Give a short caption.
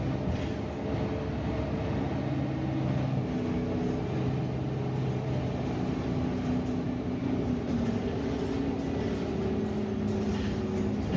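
Mercedes-Benz O345 Türk city bus's straight-six diesel engine running in service, its note stepping up and down in pitch as it pulls away, runs and slows.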